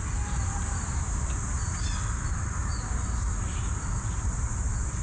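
Outdoor park ambience: a steady high-pitched insect buzz with a few short bird chirps around the middle, over a constant low rumble.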